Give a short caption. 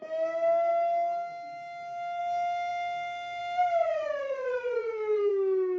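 Iftar siren (hooter) sounding to signal the time to break the Ramadan fast.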